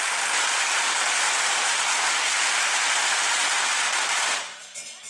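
A long string of firecrackers going off in a dense, continuous crackle of bangs, cutting off about four and a half seconds in.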